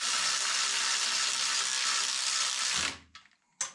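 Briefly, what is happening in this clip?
Hyper Tough 12V cordless 3/8-inch extended-reach ratchet running under its motor in six bursts, spinning a nut on a bolt.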